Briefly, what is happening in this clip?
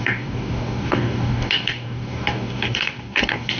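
A plastic baby spoon clinking and scraping against a ceramic bowl.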